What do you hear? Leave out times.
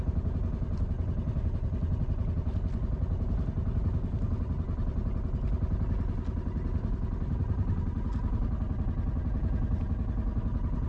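The motor of a wooden outrigger boat (bangka) running steadily under way, a dense low pulsing drone that holds the same pace throughout.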